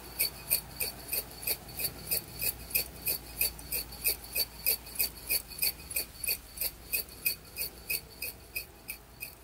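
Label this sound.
ticking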